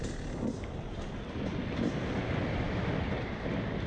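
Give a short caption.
2004 Yamaha YZ250's single-cylinder two-stroke engine under load, its revs climbing and falling over and over as the bike is ridden hard on a dirt trail.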